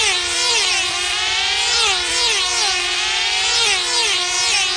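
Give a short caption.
Several F2C team-racing control-line model aircraft engines screaming at high revs as the models circle, the pitch dropping each time one sweeps past, with the passes overlapping.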